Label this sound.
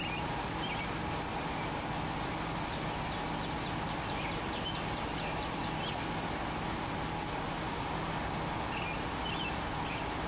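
engine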